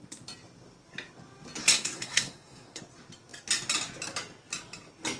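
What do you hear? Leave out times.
Irregular metal clinks and knocks of a utensil and steel cookware being handled, a few sharp strikes at a time with short pauses between.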